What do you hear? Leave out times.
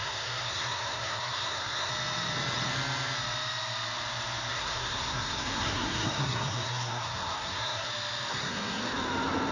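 V262 quadcopter's electric motors and propellers whining in flight, picked up by the camera mounted on the quad itself. Several pitches run together and rise and fall a few times as the motor speed changes.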